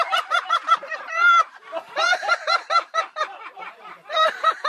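High-pitched laughter in three quick bouts of short 'ha' pulses, about six a second.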